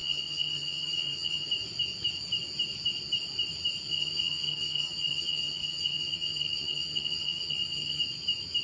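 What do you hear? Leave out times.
Chirping insects.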